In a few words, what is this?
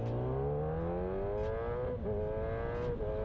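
motorcycle engine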